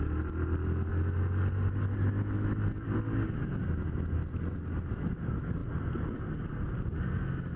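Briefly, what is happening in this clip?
Honda CG 150 Fan motorcycle's single-cylinder four-stroke engine running under way, rising in pitch through several accelerations and dropping back as the throttle closes between them.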